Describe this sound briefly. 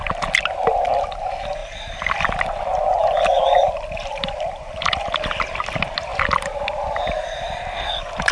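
Choppy sea water sloshing and gurgling around a camera bobbing at the waterline, muffled whenever it dips under, with sudden splashes as waves slap over it, several of them sharp and loud later on.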